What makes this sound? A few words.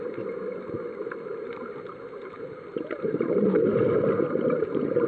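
scuba bubbles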